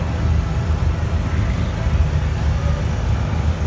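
Steady low rumble of a slowly passing parade float's vehicle, with faint crowd chatter.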